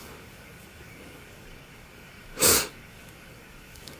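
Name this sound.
air burst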